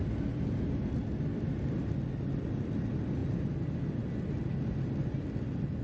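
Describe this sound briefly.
Jet engine and airframe noise of a Boeing 737-800, heard from inside the passenger cabin: its CFM56 turbofans give a steady low rumble that does not rise or fall noticeably.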